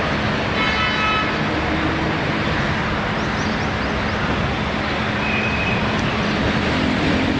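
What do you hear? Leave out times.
Steady outdoor background rumble and hiss, like distant traffic.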